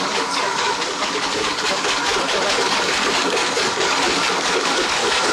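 A train passing close by: a steady loud rumble with a rhythmic clatter of wheels over the rail joints, drowning out everything else.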